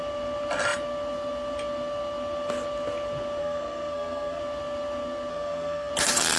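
A short MIG tack weld: a burst of arc noise lasting under a second near the end, tacking a small steel eyelet on, a tack that only barely holds. Before it, a steady hum with a couple of faint clicks.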